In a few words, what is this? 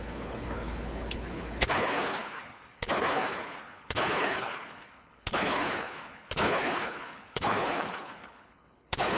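pistol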